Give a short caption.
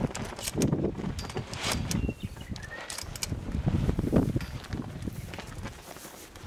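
Gunshots on a 3-gun match stage.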